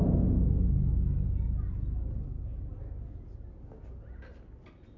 Soundscapes > Urban
Hie Shrine,Shichi-Go-San,Tsuri Taiko (Noise Filtered)
Late November of 2024, the visit of Hie Shrine in Tokyo. It's a great time cuz I saw the shrine hold the Shichi-go-san and a Japanese wedding at the same time. The recording carried a lot children sound, so this is the version of filtering of background, focusing the Taiki.
temple, field-recording, asia, cinematic, tokyo, ambient, background-sound, ambiance, background, oriental, soundscape, japan, drum, traditional, cityscape, shrine, ambience, taiko